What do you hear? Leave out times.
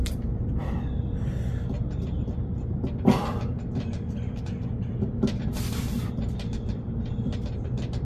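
A man breathing hard while doing bodyweight dips.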